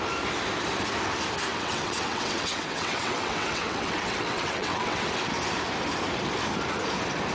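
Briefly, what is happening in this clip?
Freight train cars rolling past, a steady rattle and rumble of steel wheels on the rails, with the wheels clicking over rail joints.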